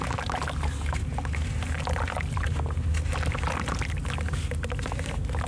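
Hands crumbling soft, water-soaked lumps of sand-cement into a basin of water: a dense run of gritty crunches and crackles, with splashing and pieces dropping into the water.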